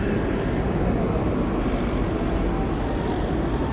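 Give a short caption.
Steady drone of the eight-cylinder English Electric diesel engine of a CP 1400-class locomotive, running without change.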